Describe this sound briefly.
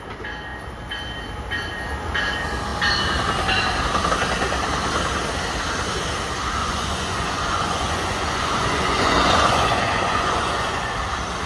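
NJ Transit electric commuter train passing at restricted speed.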